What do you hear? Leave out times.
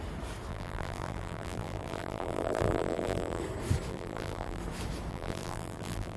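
Footsteps of a person walking at an easy pace in sneakers on an asphalt path, a steady run of soft steps over a low background rumble.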